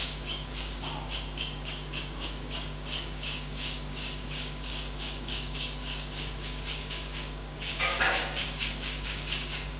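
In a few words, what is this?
razor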